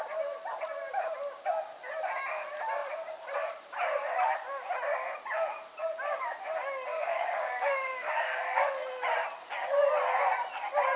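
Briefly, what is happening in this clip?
A pack of rabbit dogs giving mouth as they run a rabbit's track.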